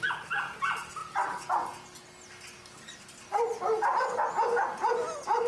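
Boston Terrier barking repeatedly: several short barks in the first two seconds, a pause, then a quicker run of barks from about three and a half seconds in.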